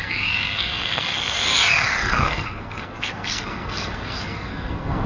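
Carisma GT24 1/24-scale RC rally car's electric motor whining, rising in pitch for about two seconds and then falling away, followed by a few short bursts, over a steady low rumble.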